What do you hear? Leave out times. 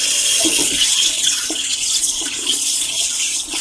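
Kitchen tap running steadily into a stainless steel sink as raw chicken pieces are rinsed by hand, with splashing and a few sharp knocks.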